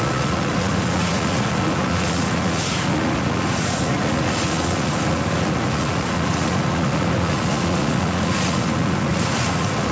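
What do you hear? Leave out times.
Powerboat engines droning steadily over choppy water.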